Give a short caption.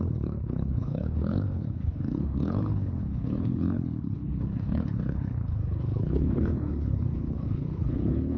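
Quad bike (ATV) engine revving up and down as it is ridden over a trail, with clatter and scraping from the ride.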